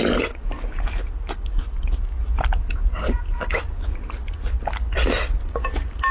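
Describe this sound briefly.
Close-up mouth sounds of eating a thick, soupy dish: wet chewing and lip smacks throughout.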